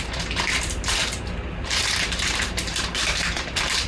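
Metallic foil card pack crinkling as it is pulled open by hand, in irregular crackles, with a sharp crackle at the start and more of them in the second half.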